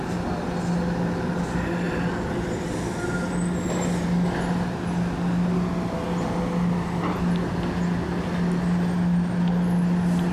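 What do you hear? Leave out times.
SEPTA Kawasaki light-rail trolleys running on curved street track.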